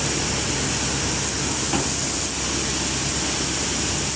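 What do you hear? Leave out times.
Corrugated cardboard single facer machine running with a steady mechanical drone and a constant high hiss.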